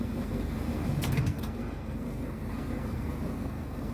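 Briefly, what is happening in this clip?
Scania DC09 five-cylinder inline diesel of a Scania K250UB city bus running steadily, heard from inside the passenger cabin.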